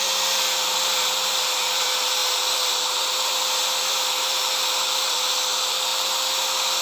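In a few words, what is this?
angle grinder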